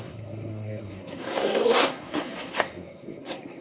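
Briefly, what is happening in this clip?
Steel palette knife scraping and tapping on a canvas while spreading acrylic paint.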